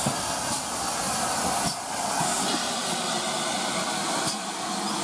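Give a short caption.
GWR 5205-class 2-8-0 tank engine no 5239 Goliath running slowly past on its own, with a steady hiss of steam and sharp irregular clicks and knocks from its wheels and motion over the track, growing a little louder as it comes close.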